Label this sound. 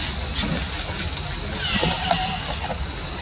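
monkey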